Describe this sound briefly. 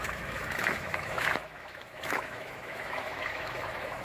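Water pouring and splashing steadily into an aquaponics fish tank.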